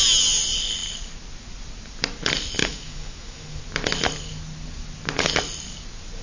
Sound effects > Other mechanisms, engines, machines
Milk frother button
Pushing the rubbery button on the top of a milk frother
button, plastic, press, switch